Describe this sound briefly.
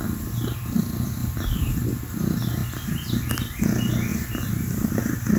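A Norwegian Forest Cat purring close to the microphone, a continuous low rumble that swells and eases with its breathing.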